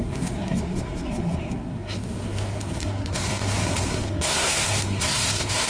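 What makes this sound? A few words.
plastic bag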